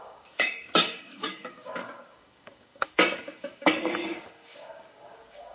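A terracotta bowl and a brush knocking and clinking against a stainless-steel pot as the bowl is lifted out of its water bath. There are several sharp knocks with a metallic ring, the loudest about half a second in and again about two and a half seconds in, with quieter scraping and handling between.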